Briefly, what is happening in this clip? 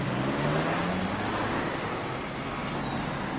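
Yamaha TZR250SP 3MA's rear-exhaust two-stroke parallel-twin engine pulling away at low revs.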